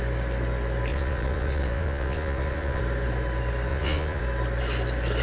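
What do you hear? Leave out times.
A person eating noodle soup.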